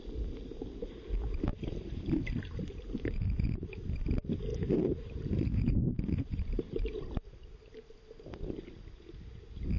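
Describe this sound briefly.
Wind buffeting the microphone: a loud, low, uneven rumble that rises and falls in gusts, with a few short knocks.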